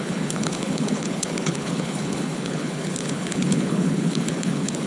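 Freshly lit twigs and kindling catching and crackling in a small folding stainless-steel wood-burning camp stove: scattered sharp crackles and pops over a steady low rush.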